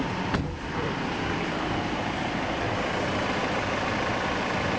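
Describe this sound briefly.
Volvo XC60 running with steady engine and road noise, broken by a few sharp clicks.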